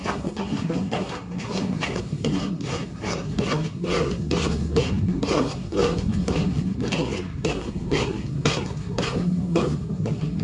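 Steel spatula scraping and stirring a thick, stiffening rice batter in an aluminium pan, in even strokes about two a second, over a steady low hum.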